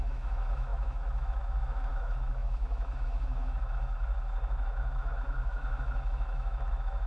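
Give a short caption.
Sport-fishing boat's engines running steadily, a constant low drone.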